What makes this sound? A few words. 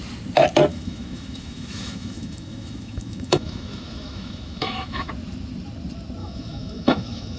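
spoon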